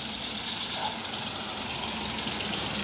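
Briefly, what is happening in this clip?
A truck drives past on wet asphalt, its engine running and its tyres hissing.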